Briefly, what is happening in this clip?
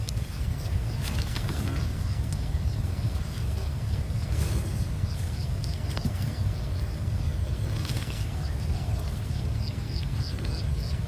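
Dry sticks and grass rustling, with a few sharp snaps and clicks as thin sticks are handled and set into the soil by hand, over a steady low rumble.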